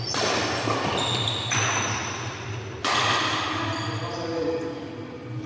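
Badminton rackets striking the shuttlecock in a doubles rally: three sharp, ringing string hits about a second and a half apart, the third and loudest about three seconds in. A steady low hum runs beneath.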